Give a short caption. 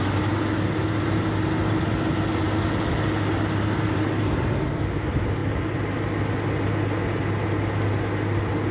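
Farm tractor's diesel engine running while driving, heard from aboard.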